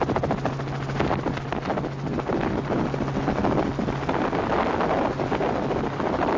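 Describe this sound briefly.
Helicopter engine and rotor running steadily, heard from inside the cabin, with a constant low hum under the rotor noise as the helicopter comes down and settles onto a floating pontoon.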